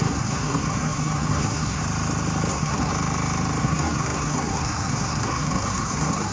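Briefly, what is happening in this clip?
Small engine of a JPC PC10 micro excavator running steadily as the machine travels on its rubber tracks over gravel, with a fast, irregular clatter over the engine note.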